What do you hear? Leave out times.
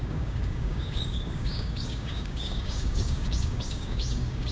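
Birds chirping: short, high calls, many sliding down in pitch.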